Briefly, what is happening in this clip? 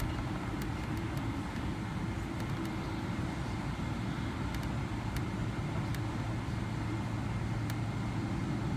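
Steady cabin noise of a Boeing 777-300ER taxiing after landing, its GE90 engines at idle: an even rush with a low hum and a faint high whine.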